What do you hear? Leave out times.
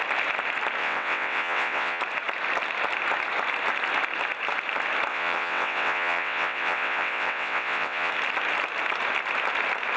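Audience applause: a crowd clapping steadily and fairly loudly, a dense even patter of many hands.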